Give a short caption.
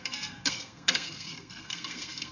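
Wire balloon whisk stirring thin liquid batter in an aluminium pot.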